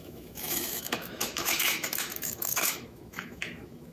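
Protective backing being peeled off an acrylic panel: a crackling, tearing rustle with sharp little clicks for about two seconds, then a few faint ticks.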